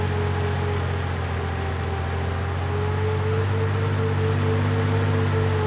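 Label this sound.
bulldozer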